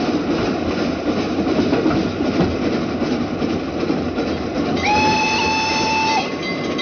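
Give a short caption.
Prussian T 3 steam tank locomotive running along the line with a steady rushing noise.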